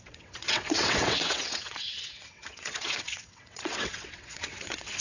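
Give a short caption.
Irregular rustling and crinkling of dry plant matter being handled.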